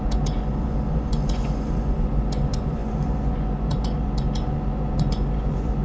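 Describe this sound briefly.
Scattered clicks of a computer mouse and keyboard, single and in quick runs, over a steady low hum.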